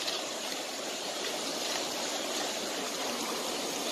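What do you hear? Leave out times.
Stream water rushing over rocks.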